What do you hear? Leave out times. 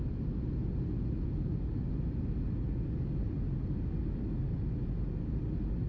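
Jet airliner cabin noise at a window seat during descent: a steady low rumble of the engines and rushing air, with a faint steady whine over it.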